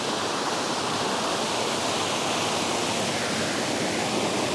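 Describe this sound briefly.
Waterfall cascading over stepped rock ledges: a steady, full rush of falling and tumbling water.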